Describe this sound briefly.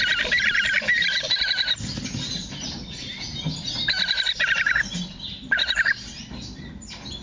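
European bee-eater nestlings giving their food-begging calls: a constant chorus of thin, high cheeps.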